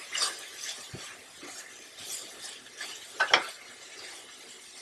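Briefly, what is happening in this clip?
Wooden spoon stirring sliced peppers, onions and tomatoes in a stainless steel sauté pan: irregular knocks and scrapes of the spoon against the pan over a faint sizzle of the vegetables frying in oil.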